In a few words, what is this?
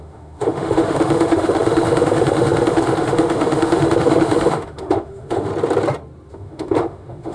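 sewing machine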